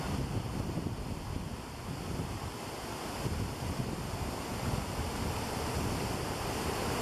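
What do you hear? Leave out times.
Waterfall pouring down a rock face into a plunge pool.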